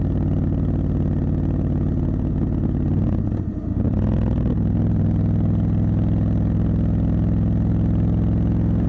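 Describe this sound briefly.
Triumph Scrambler 1200 XC's 1200 cc parallel-twin engine running under way.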